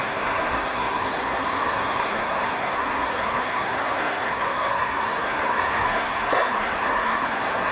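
Handheld electric heat gun running steadily: its fan blows an even hiss with a faint steady whine.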